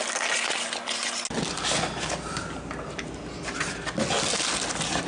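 Utility knife scraping and slicing through packing tape on a cardboard box, then cardboard flaps and plastic packaging rustling as the box is opened, loudest about four seconds in.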